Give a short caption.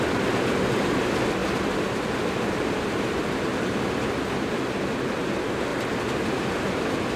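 Strong rain falling on a metal roof, heard from beneath it.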